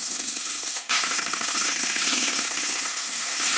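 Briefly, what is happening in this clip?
Sandpaper rubbed by hand back and forth along a steel machete blade, a steady scratchy hiss.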